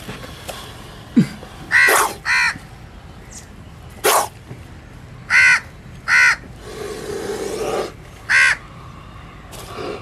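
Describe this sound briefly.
Crows cawing in runs of short, harsh calls, four or five in a row at a time. Between them come a few louder bursts of rough, hiss-like noise.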